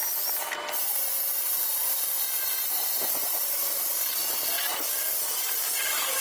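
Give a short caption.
Electric drill spinning a buffing wheel against the metal bottom of a frying pan, polishing it with cut-polish compound. The motor's whine shifts and wavers in pitch as the wheel is pressed on and moved, over a steady hiss from the wheel on the metal.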